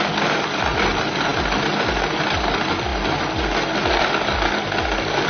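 Small electric mini chopper running, its blades grinding frozen watermelon chunks into slush. It is a steady, loud grinding whir that starts abruptly.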